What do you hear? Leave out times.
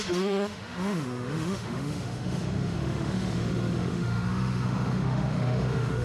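Several dirt bike engines, mini bikes among them, running and revving up and down, their pitch rising and falling constantly as the throttles open and close.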